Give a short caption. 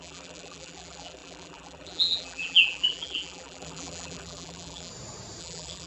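Flame-throated bulbul calling.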